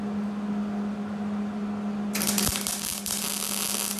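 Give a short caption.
Wire-feed welding arc crackling and sizzling in three runs.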